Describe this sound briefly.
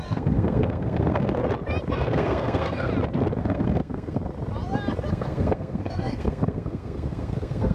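Wind buffeting a microphone moving along a road, over the running noise of traffic and motor scooter engines.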